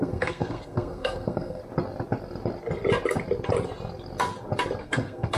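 A utensil clinking and scraping against a stainless steel pot as strawberry jam is ladled and scraped out into a glass jar through a funnel: a run of sharp metal knocks, thickest in the second half.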